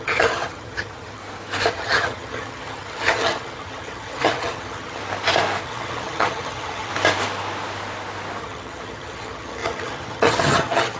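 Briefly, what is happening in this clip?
Chinese cleaver slicing a red bell pepper.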